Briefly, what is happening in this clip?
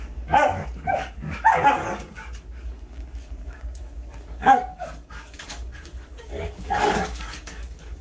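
Husky-type dog barking in short bursts.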